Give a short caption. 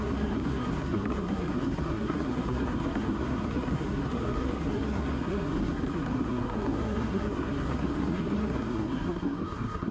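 Cat D3 bulldozer's diesel engine running steadily.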